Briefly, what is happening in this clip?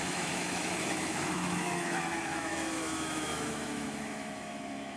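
1970 Mercury 1350 inline-six two-stroke outboard on a Powercat 15 boat running at speed past the listener.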